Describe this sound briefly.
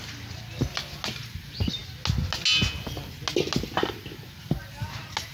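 A mason's trowel scraping and tapping on a wet sand bed as it is smoothed level. The strokes are irregular.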